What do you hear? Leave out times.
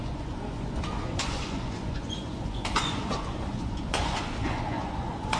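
Badminton rackets striking a shuttlecock in a rally.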